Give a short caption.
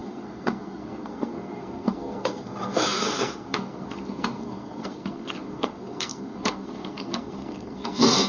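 Eating at the table: chopsticks clicking and tapping against the plate and rice bowl while picking apart grilled flounder and rice, with chewing, over a steady low room hum.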